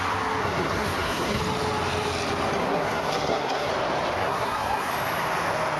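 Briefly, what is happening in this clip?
Steady roar of highway traffic.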